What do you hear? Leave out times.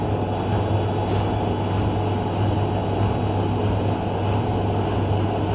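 Two front-loading washing machines spinning side by side: a Miele W5748 holds its final spin at 1200 rpm with a steady hum, while a Whirlpool AWM 1400 makes a short spin burst of about 500 rpm.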